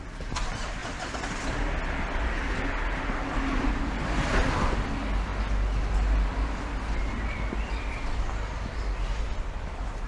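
A car on the street beside the pavement, its engine and tyre noise swelling to a peak about four seconds in and then fading away.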